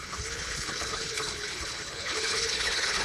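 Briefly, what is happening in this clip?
Cordless drill running steadily as it drives a screw into a fish finder mount on a boat's dash.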